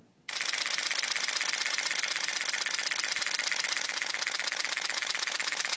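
Nikon F5 film SLR firing in continuous high-speed mode, its shutter, mirror and built-in film-advance motor clattering in a rapid, even burst at about eight frames a second. The burst starts about half a second in and holds steady with the release held down.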